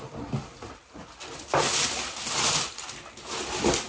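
A cardboard shoebox being opened and the crinkly packing paper inside rustled and folded back. The rustling starts sharply a little under two seconds in, with another sharp rustle near the end.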